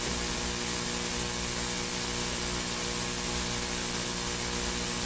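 Steady electrical hum with a faint hiss underneath, unchanging throughout. A brief short sound at the very start.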